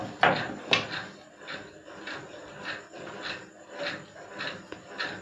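Duster being scrubbed back and forth across a whiteboard, a run of short rubbing strokes about two to three a second, the loudest two in the first second.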